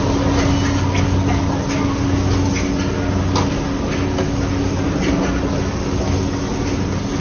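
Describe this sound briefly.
Steady low mechanical hum of cooking equipment at a wok stall, with scattered light clicks and scrapes of a metal spatula and utensils.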